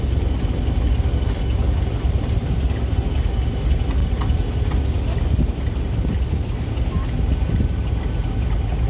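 A steady low rumble, with light scraping and clicking from plastic scoops shoveling small fish out of a hold and a crate into baskets.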